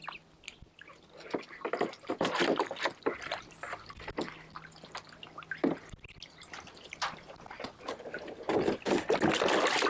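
Muscovy ducks splashing and sloshing water in a plastic kiddie pool as they dip their bills after feeder fish, in irregular bursts. Busy splashing a couple of seconds in, one sharp splash about six seconds in, and heavier splashing near the end.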